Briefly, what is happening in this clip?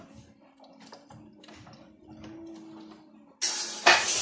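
Toy Miele W1 washing machine rinsing socks, its drum turning them through the water: small clicks and sloshing over a faint motor hum.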